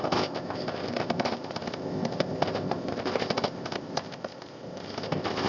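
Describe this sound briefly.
Sea water splashing and dripping and wind on the microphone as a homemade lobster pot is hauled over the side of a small open boat, with scattered knocks and rattles from the pot being handled.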